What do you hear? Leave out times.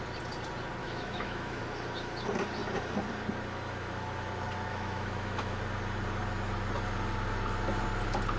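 A few sharp knocks and clanks from tools and pipes under a kitchen sink. They sit over a steady low hum that grows slowly louder.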